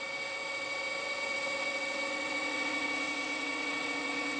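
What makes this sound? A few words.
electric motor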